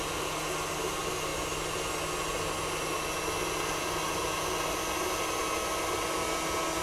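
KitchenAid stand mixer running steadily, its flat beater turning through creamed butter and sugar while beaten egg is added a little at a time.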